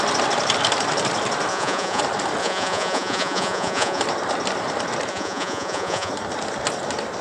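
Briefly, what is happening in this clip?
Gauge 1 model train's wagons and coaches rolling along the track: a steady rolling rumble of wheels on rail with irregular sharp clicks, fading as the last coaches move away.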